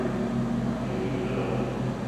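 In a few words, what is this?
irradiator mechanism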